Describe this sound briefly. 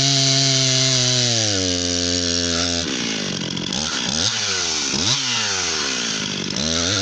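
Stihl MS 261 two-stroke chainsaw making a felling cut in a poplar trunk, the chain cutting through the wood.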